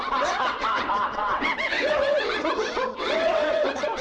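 A man laughing hysterically, in quick bouncing bursts, with more than one laughing voice layered together; the laughter cuts off abruptly just after the end.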